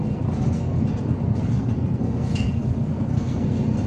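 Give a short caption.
MAZ-203 city bus heard from inside the cabin: steady diesel engine drone.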